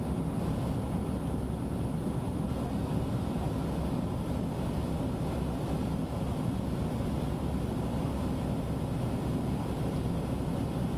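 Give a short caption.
Steady in-flight cabin noise of a Boeing 707-329C: the even drone of its Pratt & Whitney JT3D turbofans mixed with airflow rush, heavy in the low range and unchanging throughout.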